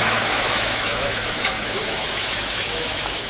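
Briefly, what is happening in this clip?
Diced meat sizzling on a hot flat steel griddle, with a steady frying hiss and many sharp clicks and scrapes of a knife blade on the metal as the meat is tossed and chopped.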